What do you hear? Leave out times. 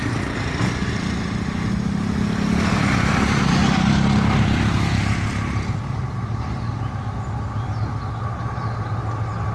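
Diesel-hauled intercity express train approaching and passing: the locomotive's engine drones low and grows steadily louder.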